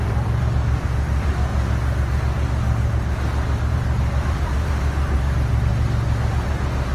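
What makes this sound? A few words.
boat engine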